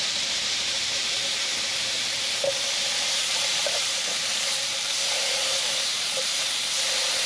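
Pork belly sizzling in a hot pan: a loud, steady hiss with a few small pops.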